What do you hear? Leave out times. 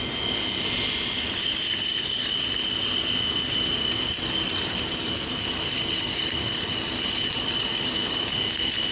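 Electric shaver running steadily as it is moved over a moustache, a continuous motor buzz with a high whine.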